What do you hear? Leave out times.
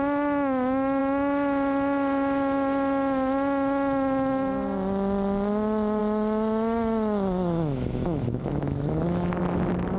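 QAV400 quadcopter's brushless motors and propellers whining in flight.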